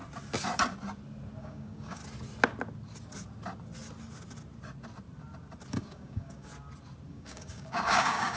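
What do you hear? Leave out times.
Short, scattered rubbing and scraping handling sounds.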